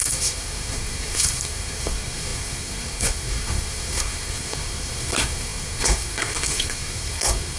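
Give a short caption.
Hands kneading and pressing slime mixed with crushed eyeshadow: irregular sticky pops and crackles.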